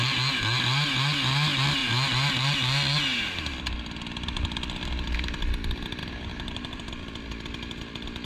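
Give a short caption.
Two-stroke chainsaw running hard, cutting through a Siberian elm trunk, its engine note wavering up and down again and again as it works in the cut.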